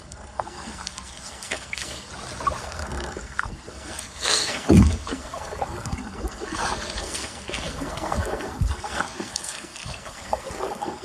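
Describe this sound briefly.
Canoe paddling on a river.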